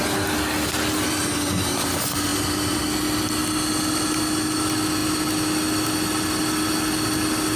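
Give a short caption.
Holden Commodore 3.6-litre V6 running steadily at idle, heard from inside the cabin with a constant hum.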